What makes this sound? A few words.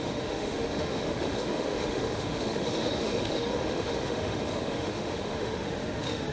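aircraft engine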